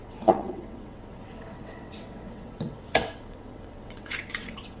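A hen's egg cracked on the rim of a glass bowl: two sharp knocks, about half a second in and again around three seconds, then light crackling of the shell being pulled apart over the bowl.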